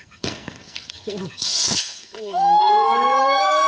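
A Diwali firework lit on the ground goes off: a sharp crack, then about two seconds in a short, loud burst of hissing noise. It is followed by a long, drawn-out shout from a person that slowly rises in pitch.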